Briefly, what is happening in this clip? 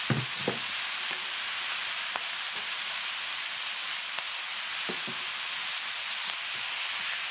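Webfoot octopus, pork belly and vegetables sizzling steadily as they stir-fry in a pan over high heat.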